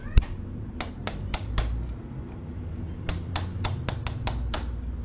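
Hammer striking a steel punch set against a motorcycle steering stem's upper lock nut, driving the nut counterclockwise to loosen it. Sharp metallic strikes come in two runs: about six in the first two seconds, then after a pause seven more in quicker succession.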